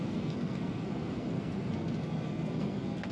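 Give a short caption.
Steady cabin noise of a jet airliner in flight: a constant low hum of engines and rushing air.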